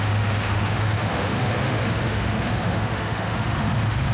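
Steady hiss of heavy rain and of traffic tyres spraying water on a flooded highway, with a low hum underneath.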